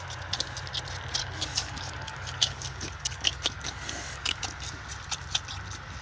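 A lamb sucking milk from a feeding bottle: quick, irregular wet smacking clicks of its mouth on the bottle's nipple, over a steady low hum.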